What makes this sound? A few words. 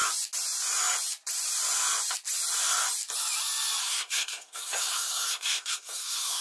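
drill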